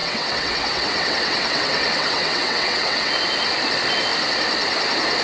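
Night insect chorus: crickets chirping in fast, even pulses, about five or six a second, over a steady high-pitched insect drone and a soft hiss.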